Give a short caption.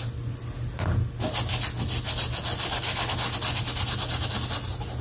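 Light blue oil pastel stick rubbing back and forth on black paper in quick, scratchy strokes, laid over darker blue.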